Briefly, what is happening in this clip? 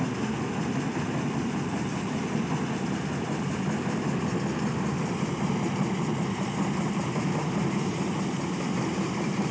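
Eicher 557 tractor's diesel engine running steadily as it drives a tractor-mounted harvester through the crop, the sound slowly growing louder as the machine comes closer.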